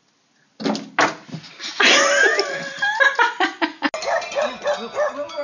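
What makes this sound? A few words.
dog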